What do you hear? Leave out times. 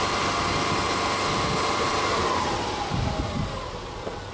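Subaru Impreza 20S's 2.0-litre flat-four boxer engine being free-revved with the car standing still.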